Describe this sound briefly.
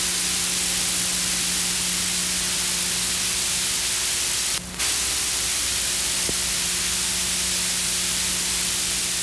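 Steady hiss and static with a faint low hum under it, the noise floor of an old 16mm film soundtrack transferred to video.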